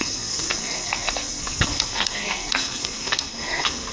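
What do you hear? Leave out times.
Footsteps clicking and scuffing irregularly on stone steps and paving, over a steady high buzz of cicadas.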